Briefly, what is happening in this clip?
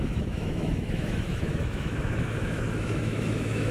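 Motorcycle engine running while riding, with wind rumbling on the microphone.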